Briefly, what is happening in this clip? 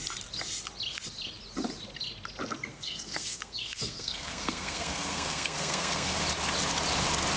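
Domestic chickens clucking and crowing, with wing flapping and clatter around them.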